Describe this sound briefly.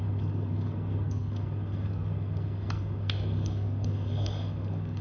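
Close-up eating of sauce-coated crab: wet chewing and sucking of meat from the shell, with scattered sharp clicks and cracks as the crab shell is pulled apart by hand. A steady low hum runs underneath.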